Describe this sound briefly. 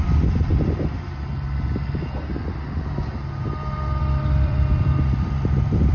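John Deere 24A skid steer loader's engine running under working load, its level rising and falling, with irregular knocks and cracks as the grapple tears out brush and vines.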